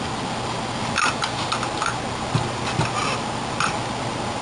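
A handled plastic toy monster truck giving a few light clicks and taps, the loudest a little over a second in, others scattered irregularly over the next few seconds, over a steady hiss.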